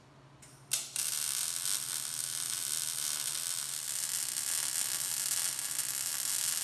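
MIG welder laying a bead along the steel seams of an axle C gusset. The arc strikes briefly, then catches about a second in and runs as a steady hiss, over a constant low electrical hum.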